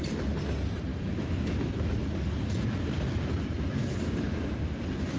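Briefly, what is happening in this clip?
Freight cars of a passing train rolling by: a steady low rumble of steel wheels on the rails, with a clickety-clack as the wheels cross rail joints and a few sharp, high clicks from the wheels.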